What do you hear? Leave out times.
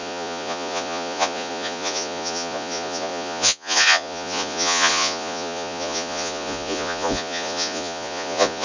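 Pneumatic 23-gauge pin nailer firing 25 mm pins into the glued mitred corners, each shot a sharp snap.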